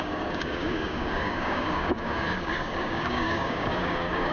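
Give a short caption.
Several motocross bikes racing together, their engines revving up and down over one another.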